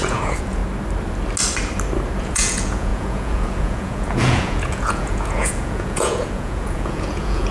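Close-miked sounds of eating fish with the fingers from a bowl: a handful of sharp, wet clicks and smacks, irregularly spaced about a second or more apart, with faint rustling between them.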